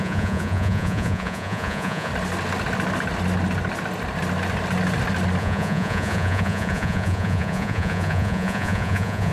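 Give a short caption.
Kubota DC70 rice combine harvester running steadily as it cuts and threshes rice; its diesel engine gives a loud, even, pulsing drone.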